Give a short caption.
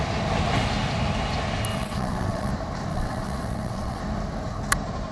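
A freight train's covered wagons rolling past, their wheels rumbling and clacking on the rails.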